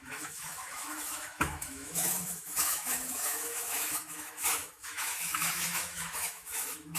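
Thin plastic bag crinkling and rustling in irregular bursts as it is handled, after a sharp knock about one and a half seconds in as a small jar is set down on a steel plate.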